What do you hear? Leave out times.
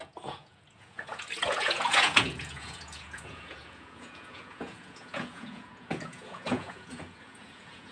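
Water splashing and dripping amid irregular knocks and scrapes.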